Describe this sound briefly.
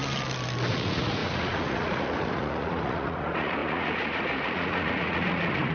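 Propeller warplane engines drone through a dense din of gunfire.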